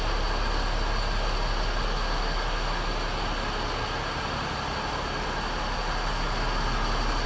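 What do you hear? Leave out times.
Cummins diesel engine of a Ford F-650 dump truck idling steadily.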